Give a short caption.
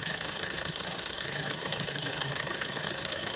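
Mamod SR1 live-steam model steam roller running, its small oscillating cylinder chuffing in a fast, even rhythm over a steady hum.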